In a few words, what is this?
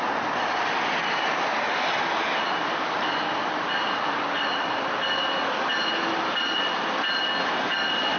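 train bell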